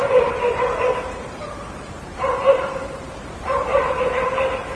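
Dog whining in three long calls, each held at a steady pitch for about a second, with pauses between.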